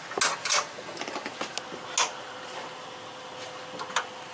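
A few sharp, irregular metallic clicks and taps of hand tools on hose clamps, as a boat's seawater hose fitting is being undone. Three come in the first second, the loudest a little after two seconds, and fainter ones near the end.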